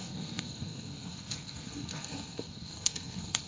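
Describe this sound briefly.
Small wood fire crackling, with scattered sharp pops, as a plucked bird is singed over the flames. A steady high insect trill runs behind it.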